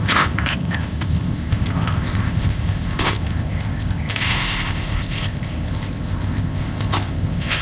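Crumbly grey cement-sand chunks crushed in a bare hand, with gritty crumbs and dust trickling down. There are sharp crunches about half a second in and a few more later, over a steady low rumble.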